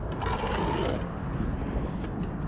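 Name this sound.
trowel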